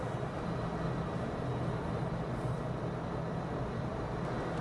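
Steady cabin noise inside a Gulfstream G550 business jet with its jet engines running: a low rumble and rush with a faint high whine over it.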